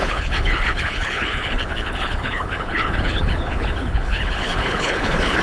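A flock of black-headed gulls calling, many short cries overlapping one another, over a steady low rumble of wind on the microphone.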